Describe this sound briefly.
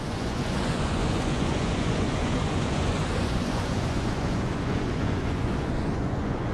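Steady rushing of churning water flowing out below a spillway, an even noise that does not let up.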